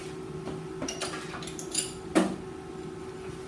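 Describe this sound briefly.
Instron universal testing machine's crosshead drive motor running with a whine that rises in pitch.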